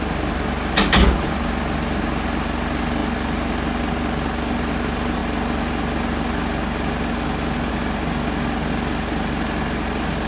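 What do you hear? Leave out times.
Costway mini twin-tub washing machine running with a steady hum, its spin tub still turning while the wash tub drains.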